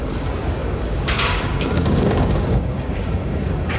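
Elevator car doors sliding. A short hiss comes about one and a half seconds in, and a sharp knock comes near the end, over the steady low rumble of a busy terminal hall.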